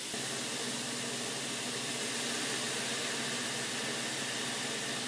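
Chopped vegetables sizzling and steaming in an oil-free nonstick frying pan with a little water added: a steady, even hiss over a low steady hum.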